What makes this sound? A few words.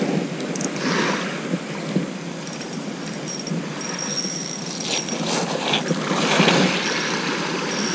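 waves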